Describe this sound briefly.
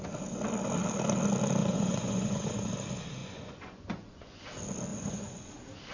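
A person snoring.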